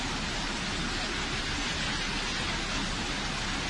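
Heavy rain and a torrent of floodwater rushing down a street, a steady, even rushing noise.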